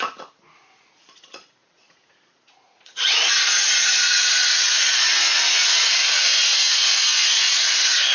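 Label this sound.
power saw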